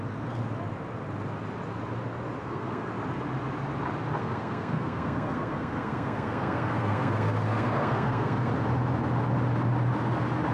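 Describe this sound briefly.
Street traffic.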